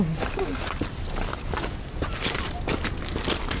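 Footsteps crunching on a gravel and stone riverbank, an uneven run of sharp crunches about two or three a second.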